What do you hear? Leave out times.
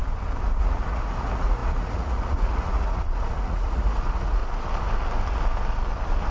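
Steady road noise inside a moving car: a low engine drone and tyre noise.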